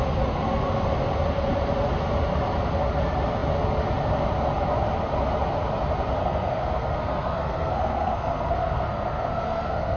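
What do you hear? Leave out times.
TriMet MAX light rail train running, heard on board.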